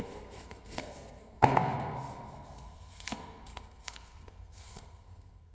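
Cardboard and paper packaging being handled: scattered taps and clicks, with one louder crackling rustle about one and a half seconds in that fades over a second.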